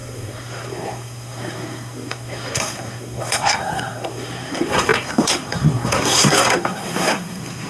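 Hotel keycard door lock and lever handle clicking and knocking as a door is unlocked and pushed open, with several sharp clicks from about three seconds in. Faint murmuring voices in the first half and a steady low electrical hum run underneath.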